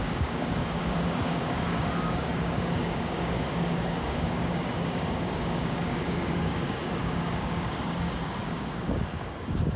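Wind on the microphone over a steady hum of distant city traffic, with a few bumps near the end.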